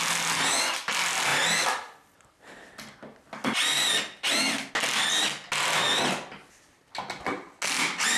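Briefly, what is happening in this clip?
Cordless driver sinking screws into a plywood table top in repeated bursts.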